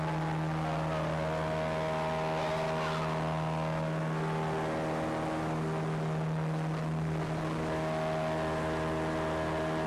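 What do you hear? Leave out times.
Airboat's engine and air propeller running loudly and steadily at speed, a continuous low drone whose pitch wavers slightly.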